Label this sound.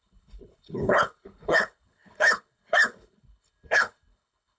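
dog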